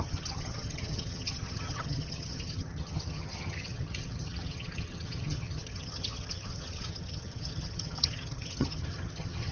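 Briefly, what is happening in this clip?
Knife cutting up raw chicken on a wooden cutting board: irregular knocks and clicks of the blade against the board, with wet, squelchy handling of the meat.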